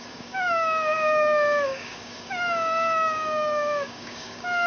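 Dog crying: three long, drawn-out whines, each about a second and a half and sliding slightly down in pitch, with short pauses between.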